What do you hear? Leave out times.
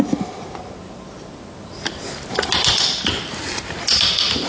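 3/4-inch conduit pieces and fittings being threaded together by hand: irregular clusters of sharp mechanical clicks and clinks, with a couple of short pauses.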